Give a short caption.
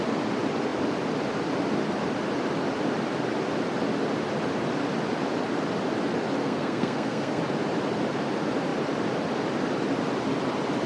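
Rushing water of an alpine mountain stream tumbling over rocks in a steady hiss.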